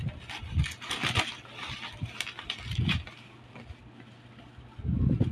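Plastic bubble wrap crinkling and crackling as it is handled and pulled from a cardboard box, with a few sharp crackles in the first half, then dull handling bumps near the end.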